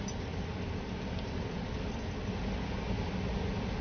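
Steady car cabin noise from a car in a parking garage, with a few faint light metallic clinks.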